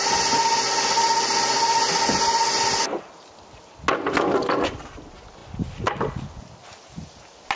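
An immersion blender's motor runs steadily with a hiss and a wavering whine, then cuts off abruptly a little over two and a half seconds in. Wooden boards then knock and clatter in a few sharp hits as they are handled on sawhorses.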